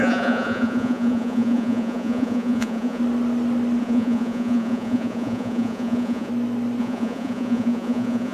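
Steady low hum over a faint hiss: room tone. A brief faint sound right at the start and a single sharp tick about three seconds in.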